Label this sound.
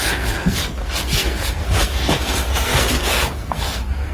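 footsteps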